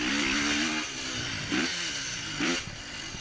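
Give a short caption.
Motocross dirt bike engine revving hard, its pitch climbing and dropping over and over as the throttle is opened and closed around the track.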